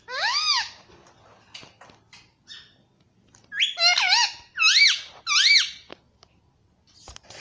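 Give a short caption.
Indian ringneck parakeet giving high, squeaky whistled calls that rise and fall in pitch.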